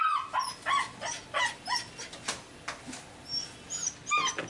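Old English Sheepdog puppy whimpering in a quick string of short, high-pitched cries, two or three a second, with a brief pause midway.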